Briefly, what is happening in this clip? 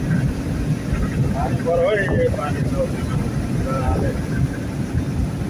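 Steady low engine and road rumble inside a moving truck's cab.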